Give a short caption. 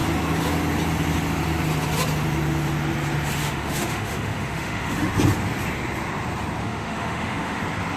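Pickup truck towing a large gooseneck trailer, its engine running steadily as it drives slowly off, with road noise throughout.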